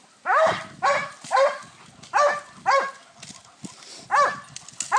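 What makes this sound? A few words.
dog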